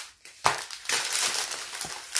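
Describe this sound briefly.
Plastic packaging crinkling and rustling as it is handled: small plastic bags of diamond-painting drills and the canvas's plastic cover.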